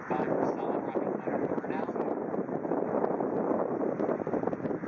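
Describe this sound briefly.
Indistinct, muffled speech running on continuously, mixed with steady rushing wind noise on the microphone.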